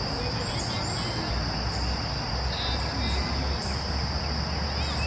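Outdoor ambience: a steady high-pitched insect drone, with a few faint short bird chirps over it and a low rumble coming in about one and a half seconds in.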